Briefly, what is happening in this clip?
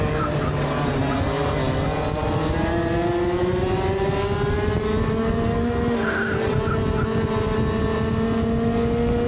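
125cc two-stroke TaG kart engine at racing speed, heard onboard.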